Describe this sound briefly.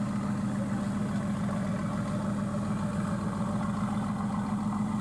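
Mercedes-AMG GT S 4.0-litre twin-turbo V8 idling through its exhaust.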